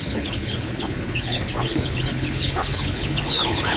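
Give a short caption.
A flock of chickens feeding: hens clucking and chicks peeping in many short high chirps, with scattered sharp taps of beaks pecking grain off concrete.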